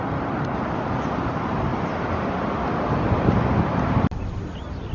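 Steady low outdoor noise of distant road traffic mixed with wind on the microphone. About four seconds in it cuts off abruptly, and a quieter, thinner background takes over.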